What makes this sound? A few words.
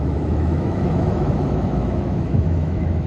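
garbage truck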